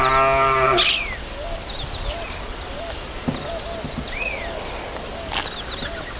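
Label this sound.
cow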